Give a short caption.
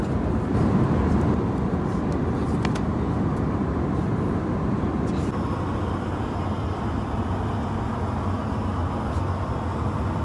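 Steady cabin noise of an Airbus A320 in flight: a broad, even rumble of engines and airflow.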